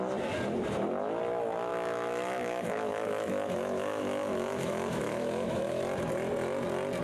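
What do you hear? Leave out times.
ATV engine revving hard under load as the machine ploughs through a deep mud hole, its pitch rising and falling as the rider works the throttle.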